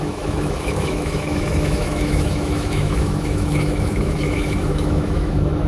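Water poured steadily from a bottle into a cooking pot of chicken, adding the liquid for the tinola broth.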